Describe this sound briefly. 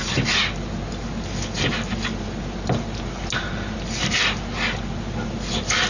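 Kitchen knife cutting raw chicken thigh on a plastic cutting board.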